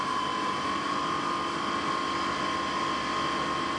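Steady machine hum with a constant high whine running at an even level, with a couple of short clicks about three and a half seconds in.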